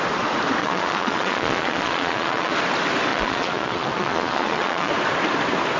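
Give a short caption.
Shallow rocky creek running fast over stones and small cascades: a steady rush of water.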